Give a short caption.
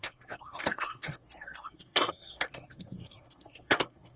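Cooking noise at a steel pot: a metal spoon clinking and scraping against the pot in scattered sharp knocks.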